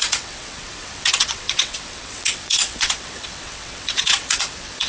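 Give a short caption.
Computer keyboard typing: short clusters of keystrokes with pauses between them, as two-digit numbers are keyed in one after another.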